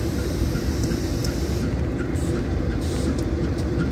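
Diesel-electric freight locomotives moving slowly past, their engines giving a steady low rumble.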